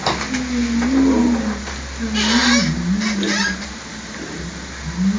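A single low voice draws out long, slowly wavering sung notes, with a short hiss about two seconds in.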